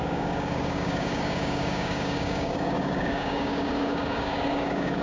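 Wood-Mizer LT35 sawmill's engine running steadily at a constant speed.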